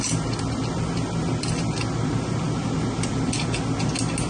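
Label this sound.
waffle maker parts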